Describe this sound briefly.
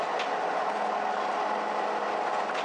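Mercedes-Benz O530 Citaro city bus heard from inside while driving: its engine and drivetrain give a steady whine that slowly rises and falls in pitch with the bus's speed, with a few light clicks.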